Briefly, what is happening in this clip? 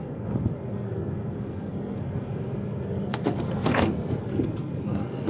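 Steady hum of a parked tram's onboard equipment, with a few clicks and knocks.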